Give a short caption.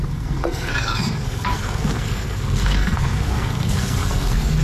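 Goose meat and gravy sizzling and simmering in a pot.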